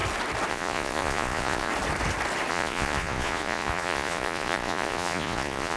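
A seated audience applauding steadily, a dense even clapping that welcomes a guest introduced on stage.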